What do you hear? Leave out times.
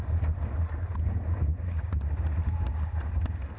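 Water rushing and splashing around a stand-up paddleboard riding a wave, heard up close from a camera on the board's nose, with heavy wind rumble on the microphone.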